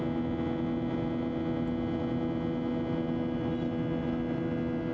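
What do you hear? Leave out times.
Boeing 737-800 heard from inside the passenger cabin: the steady drone of its CFM56-7B turbofan engines and the rush of air, with several steady hum tones that do not change.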